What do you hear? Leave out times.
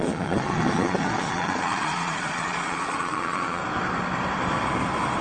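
Army trucks driving past on a dirt road.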